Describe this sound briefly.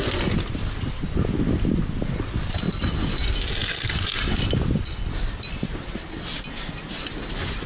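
Climbing gear, carabiners and cams racked on a harness, clinking in scattered light clicks as a climber jams up a granite crack.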